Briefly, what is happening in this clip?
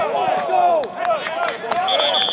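Football players shouting and yelling during a full-contact practice play, with sharp knocks of pads and helmets colliding.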